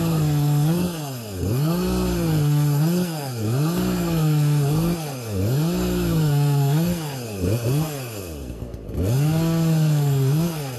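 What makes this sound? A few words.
chainsaw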